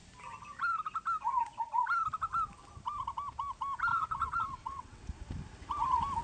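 Birds calling in quick runs of short, repeated notes, each run lasting about a second. A motor scooter's engine comes closer in the last couple of seconds and grows louder under the bird calls.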